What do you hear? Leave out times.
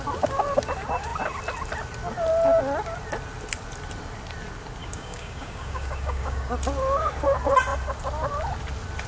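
Backyard flock of chickens clucking, with many short calls overlapping throughout. A few sharp taps cut through.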